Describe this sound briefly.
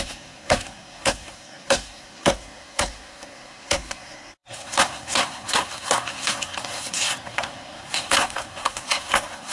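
A long series of sharp knocks, like blade or tool strikes.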